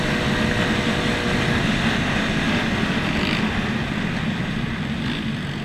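Single-cylinder four-stroke Honda dirt bike engine running under way, heard from the handlebars with wind rushing over the microphone; the engine eases off toward a lower, steadier note near the end as the bike slows.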